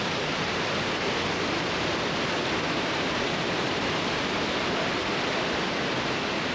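Steady rushing of a waterfall, Los Mellizos falls, a constant hiss of falling water easing slightly near the end.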